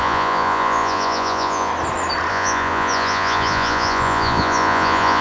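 A freight train approaching a level crossing on electrified track, its noise slowly growing louder, with birds chirping throughout.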